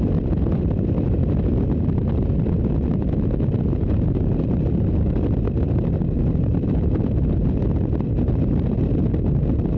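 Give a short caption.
Open-top Mazda MX-5 driven hard on track: loud, steady wind buffeting on the microphone mixed with engine and tyre noise.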